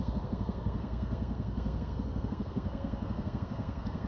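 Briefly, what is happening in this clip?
Viar Cross X 200 single-cylinder motorcycle engine idling steadily with an even, rapid low pulse.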